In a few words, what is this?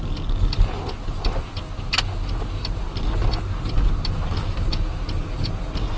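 turn signal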